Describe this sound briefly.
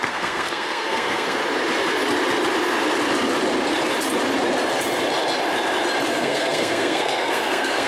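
Passenger train behind an EP2K electric locomotive running past at speed: a steady rolling noise of coach wheels on the rails, with occasional clicks over rail joints.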